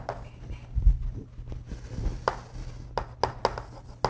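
Chalk on a chalkboard: a series of sharp taps and short scrapes as letters are written. A low thump sounds about a second in, with a softer one a little after two seconds.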